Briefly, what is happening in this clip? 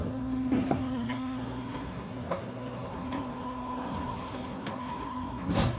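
Ez-Pack Apollo rear-loader garbage truck with its engine held at a steady raised speed to drive the packer hydraulics, with several sharp metallic bangs.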